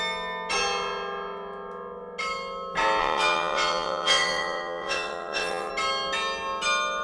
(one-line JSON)
{"title": "Huy, Belgique - Huy carillon", "date": "2010-01-24 10:30:00", "description": "The Huy carillon, a very old Hemony instrument, played by Gauthier Bernard. It's so cold he's playing with mittens.", "latitude": "50.52", "longitude": "5.24", "timezone": "Europe/Brussels"}